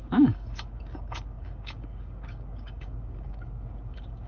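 A man chewing a freshly cooked, skewered tapioca snack, with small sharp mouth clicks, over a steady low car-cabin hum. There are two brief vocal sounds with a falling pitch, the louder one about half a second in and a shorter one near the end.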